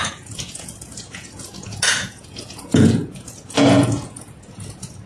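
Ghee dropped into a hot aluminium pressure cooker and melting, with about four short spitting, dripping sounds.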